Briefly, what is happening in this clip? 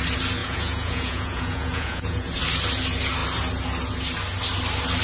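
Shower water spraying as an even hiss.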